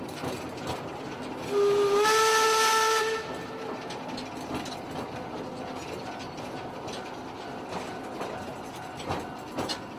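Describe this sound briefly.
Small steam locomotive hauling open passenger cars, heard from aboard the train.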